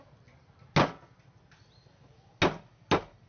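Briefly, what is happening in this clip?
Cleaver striking a thick round wooden chopping block while cutting and crushing pieces of root.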